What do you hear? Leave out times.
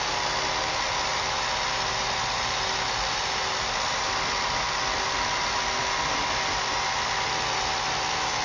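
Home-movie film projector running steadily, a continuous mechanical whir with a constant hum as the film feeds through.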